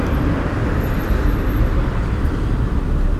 Kaunas, Lithuania, Liberty Avenue night
Laisvės Alėja (literally Liberty Boulevard or Liberty Avenue) is a prominent pedestrian street in the city of Kaunas. Night time, listening through open hostel window.
Kauno apskritis, Lietuva, 25 July 2022, ~23:00